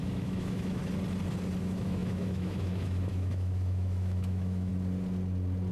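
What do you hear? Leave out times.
Saab 340's twin General Electric CT7 turboprop engines and propellers at takeoff power, heard from the cockpit during the takeoff roll and rotation. A loud, steady, low propeller drone with a constant pitch and hiss over it.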